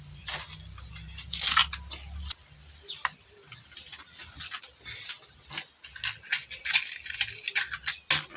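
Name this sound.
crumpling kindling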